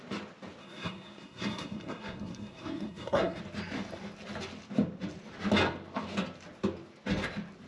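Fuel line being worked onto the sending unit fitting of a Ford Econoline fuel tank by hand: irregular clicks, knocks and rubbing from the plastic and metal parts, with the loudest knock about six seconds in.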